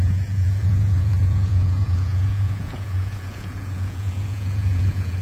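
A vehicle's engine idling: a loud, steady low rumble.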